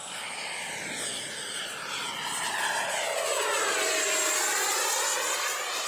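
The 64mm electric ducted fan of an XFly T-7A Red Hawk foam RC jet in flight: a high, thin fan whine over a rushing noise. It swells as the jet makes a close pass, is loudest about four and a half seconds in, then eases off.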